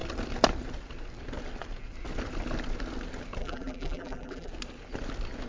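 Electric mountain bike ridden over a dirt and gravel trail: steady tyre and riding rumble with scattered rattles and clicks, one sharp click about half a second in.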